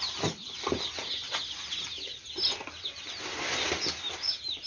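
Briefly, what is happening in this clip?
A flock of day-old broiler chicks peeping continuously, a dense chorus of short high cheeps, with a few brief knocks from handling.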